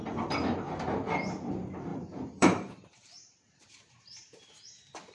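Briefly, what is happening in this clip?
Corrugated sheet-metal gate rattling and clanking as it is handled.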